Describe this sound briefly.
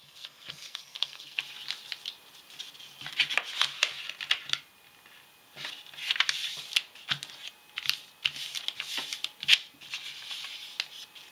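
A sheet of paper being folded by hand into a paper airplane: irregular rustling and crinkling as the folds are pressed and creased flat, with scattered sharp clicks and taps.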